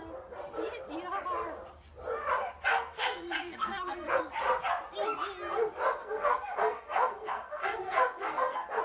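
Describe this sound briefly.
Many dogs barking and yipping over one another, a nearly unbroken chorus of kennel barking.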